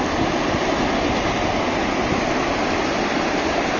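Shallow river rapids rushing over granite rock ledges: a steady, even roar of white water.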